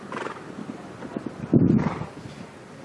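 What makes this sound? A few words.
horse hooves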